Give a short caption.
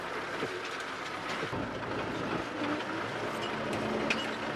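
MTZ-82 tractor's four-cylinder diesel engine running under way, heard from inside the cab, with scattered clicks and knocks of the cab rattling.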